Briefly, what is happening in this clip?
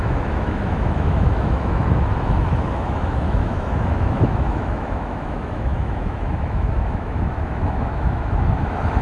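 Steady road-traffic noise.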